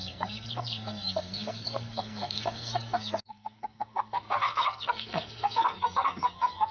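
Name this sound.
chickens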